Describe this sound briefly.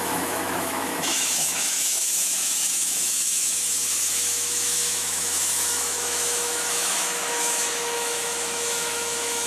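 C61 20 steam locomotive and its blue 12-series passenger coaches rolling past as the train pulls out, with the wheels clattering on the rails.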